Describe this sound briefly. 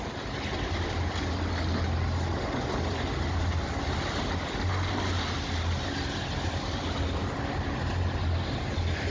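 Large tracked demolition excavator's diesel engine working under load as its hydraulic crusher breaks up a concrete viaduct deck, a steady low drone that swells and dips, with scattered cracks and knocks of breaking concrete.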